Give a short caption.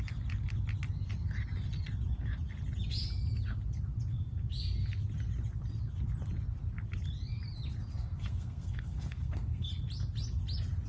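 Small birds chirping and twittering on and off, with many soft clicks of a cat crunching dry kibble close by, all quiet over a steady low background rumble.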